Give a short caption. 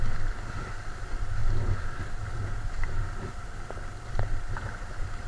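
Fast, rain-swollen river water rushing past an inflatable canoe as it is paddled downstream, with a steady low rumble underneath.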